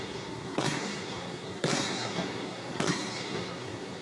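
Fireworks going off: three sharp bangs about a second apart, each trailing off in a rolling echo.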